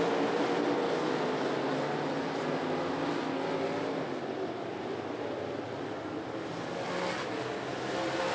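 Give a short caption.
Limited late model dirt-track race cars running at speed around the oval, several engines blending into a steady drone whose pitch wavers up and down as they pass through the turns.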